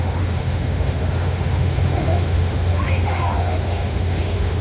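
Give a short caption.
Steady rush of water from ornamental fountains and waterfalls, with faint distant voices over it.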